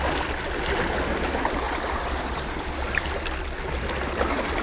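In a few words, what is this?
waves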